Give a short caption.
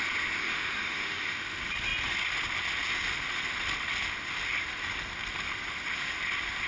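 Wind rushing over the microphone on a moving motorbike.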